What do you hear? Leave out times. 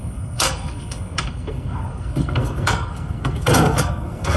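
Metal clicks, knocks and rattles of an outdoor AC condenser's wire fan guard, with the fan motor mounted under it, being lifted off and handled.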